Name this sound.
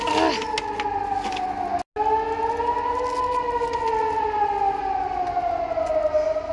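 air-raid siren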